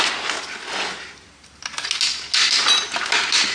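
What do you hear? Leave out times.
Plastic blind fittings being handled and pushed together.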